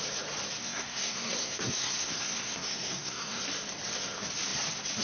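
A litter of six-week-old retriever puppies scuffling and tugging at a toy in wood shavings: a steady rustle of shavings with small clicks and the odd faint puppy growl.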